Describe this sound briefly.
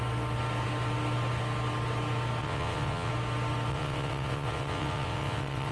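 A steady low hum with hiss and a few faint held tones above it, unchanging throughout with no separate events; no lion or other animal call stands out.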